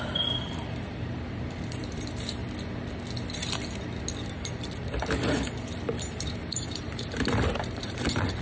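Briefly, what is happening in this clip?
A bunch of keys on a key ring jangling as one key is dragged through the packing tape on a cardboard box.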